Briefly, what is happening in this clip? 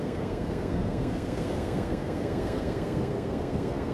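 Ocean surf breaking offshore and washing up a sandy, pebble-strewn beach.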